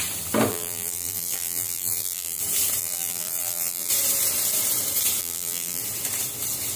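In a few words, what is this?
frying food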